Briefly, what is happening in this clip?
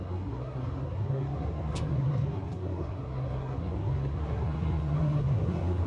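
Semi-truck diesel engine running while driving: a steady low drone that swells and eases, with a few sharp clicks or rattles scattered through it.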